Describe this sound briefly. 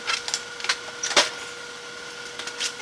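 Clicks and clatter of hand tools and drawers being handled at a rolling metal tool chest, in quick irregular knocks.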